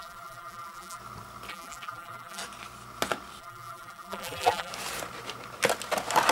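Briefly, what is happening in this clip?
A few light knocks.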